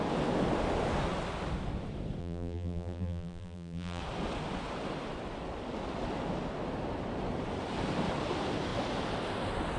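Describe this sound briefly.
Sea waves breaking on a beach.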